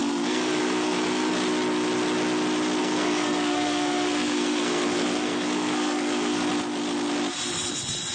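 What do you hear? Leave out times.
Steam locomotive S.P.&S. 700's chime whistle held in one long blast of several tones at once.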